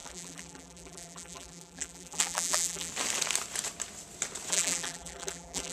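Thin plastic bags crinkling and rustling as they are handled, a run of crackles and sharp ticks starting about one and a half seconds in and stopping near the end.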